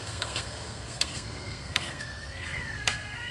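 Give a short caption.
Metal spoon clinking and scraping on a ceramic plate during a meal.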